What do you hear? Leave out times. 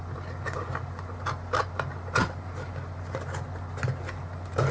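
Clicks, taps and light knocks of small objects handled on a desk: an ink bottle taken from its cardboard box and uncapped, and a fountain pen taken apart and dipped to refill, in several short clusters. A steady low hum sits underneath.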